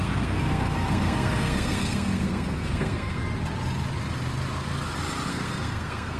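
Steady low rumble of a vehicle's engine and road noise heard from inside the cabin, easing a little about two and a half seconds in.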